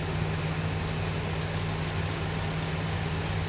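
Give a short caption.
KiHa 185 series diesel limited-express railcar idling at a station stop, a steady low engine hum.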